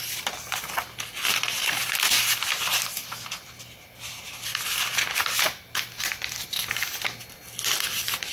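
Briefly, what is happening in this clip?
Paper rustling and crinkling in irregular bursts as the flaps of paper foldables and sticky notes in a notebook are lifted, folded back and pressed flat, with scattered sharp clicks of paper handling.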